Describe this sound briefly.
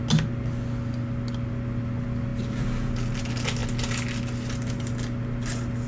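Trading cards and a plastic card holder being handled.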